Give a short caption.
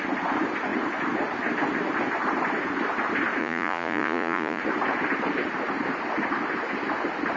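The Alaknanda river in flood, muddy water rushing steadily over rocks and boulders in a continuous, even noise.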